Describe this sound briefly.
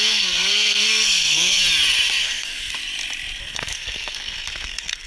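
Chainsaw cutting into a spruce trunk under load.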